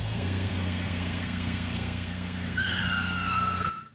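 Motor vehicle engine running steadily as it drives in. About three quarters of the way through, a high squeal that falls slightly in pitch as it skids to a stop; the sound then cuts off suddenly.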